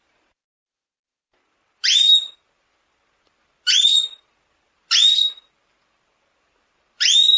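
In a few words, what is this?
canary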